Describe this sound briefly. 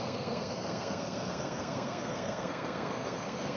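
Hand-held LPG gas torch (spray burner gun) burning steadily, a continuous rush of burning gas that starts abruptly and holds an even level.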